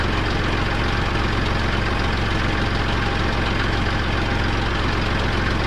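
Kubota tractor's diesel engine idling steadily, heard close up from the tractor itself.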